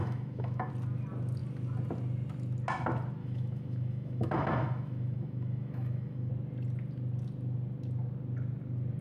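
Wooden spoon stirring cut vegetables in a glass dish, with a few knocks and scrapes against the dish, the loudest about four and a half seconds in. A steady low hum runs underneath.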